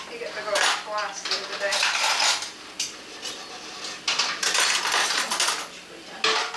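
Dishes and cutlery clattering in a kitchen sink as they are washed by hand: a steady run of clinks and knocks, with a louder clank about six and a half seconds in.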